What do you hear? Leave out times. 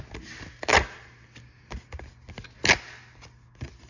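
Scratch-off lottery ticket card being torn apart along its perforations and handled: soft rustling of the folded strip with several sharp, crisp tears.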